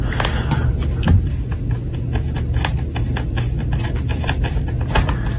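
Small precision screwdriver turning a bottom-cover screw on a Dell Inspiron 15 7000 laptop: a run of light, irregular clicks, with a slightly louder knock about a second in. Some of these cover screws are captive and stay in the cover once unscrewed.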